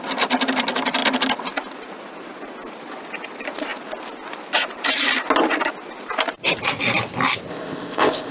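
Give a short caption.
Small steel parts and hand tools handled on a wooden workbench: irregular clinks, taps and scrapes of bolts, nuts and brackets being fitted and set down.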